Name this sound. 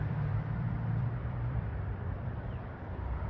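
train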